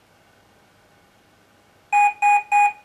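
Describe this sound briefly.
Piezo buzzers on microcontroller boards beeping Morse code with a steady, single-pitched tone.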